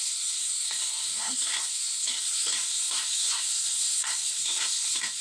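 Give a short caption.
Chopped onions, tomatoes and peppers sizzling in hot oil in a wok, with a metal spatula repeatedly scraping and tapping the pan as they are stirred.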